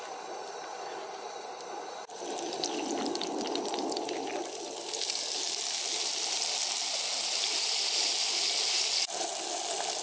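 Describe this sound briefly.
Onions and cherry tomatoes sizzling in a frying pan as they are stirred, in several short clips cut together so the sizzle changes abruptly a few times.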